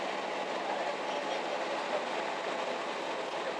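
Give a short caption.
Kashima Rinkai Railway diesel railcar running at speed, heard from inside the car: a steady engine hum and rolling wheel noise, with a few faint clicks from the rails.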